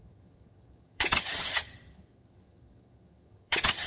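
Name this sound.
camera shutter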